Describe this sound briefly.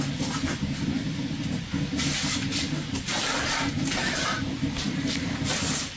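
Steel trowel scraping wet cement mortar onto the top edge of a concrete-block counter base in short, uneven strokes.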